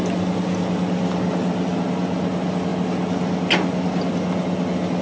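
Street-stall kitchen ambience: a steady low mechanical hum with potato vadas deep-frying in a large kadai of hot oil. A single sharp click comes a little before three and a half seconds in.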